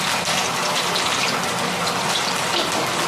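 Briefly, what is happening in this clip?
Thin mushroom-vegetable broth bubbling steadily in a wok over a gas flame as it comes to the boil.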